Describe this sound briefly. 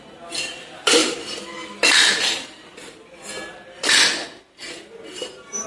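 Steel cocktail shaker tins clanking as they are tossed and caught in flair-bartending practice: irregular sharp metallic clanks with a short ring.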